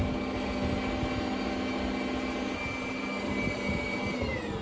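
Electric kitchen blender's motor running at full speed with a steady whine, then switched off about four seconds in and winding down, its pitch falling away.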